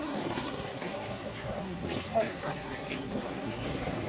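Distant Rolls-Royce Merlin V12 engine of a Hawker Hurricane droning steadily in flight, heard under the chatter of nearby spectators, with one brief louder voice about halfway through.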